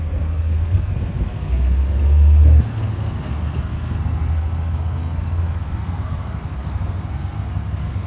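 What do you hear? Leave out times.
Street ambience of steady traffic rumble from cars passing on nearby roads.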